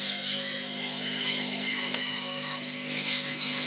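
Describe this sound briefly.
A corded angle grinder cutting and grinding the steel floor plate of a truck's cargo bed, a loud harsh whine that wavers in pitch as the disc bites.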